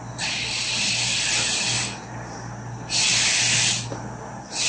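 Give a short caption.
Four puffs of breath blown hard through a drinking straw, each a short hiss of air, spreading watery gouache paint across paper.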